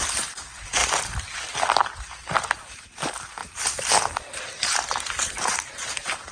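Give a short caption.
Footsteps crunching on gravel.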